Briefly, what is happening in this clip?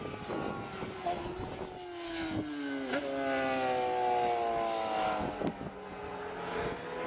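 Superbike racing motorcycles at full throttle passing along the track, their engines climbing in pitch and dropping sharply again and again as they shift up. Several bikes go by, some passes louder than others.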